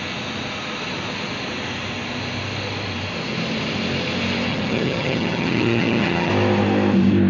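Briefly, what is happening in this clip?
Metal lathe running with a long steel shaft spinning in its chuck, a steady low hum.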